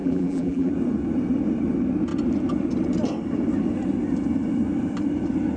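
Gas forge burner running steadily with a low, even rushing noise, with a few faint light clicks about halfway through.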